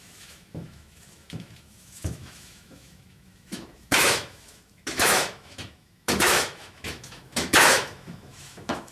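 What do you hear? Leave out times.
Pneumatic air nailer firing nails through plywood subflooring into the floor joists.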